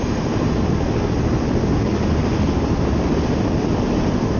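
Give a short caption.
Steady rushing wind on a helmet-mounted camera microphone, high on an open tower.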